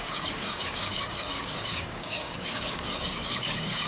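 Metal spoon stirring and scraping around an aluminium wok while hot sweet and sour sauce sizzles, a cornstarch-and-water slurry being worked in to thicken it. Steady, continuous scraping with a fast, uneven rasp.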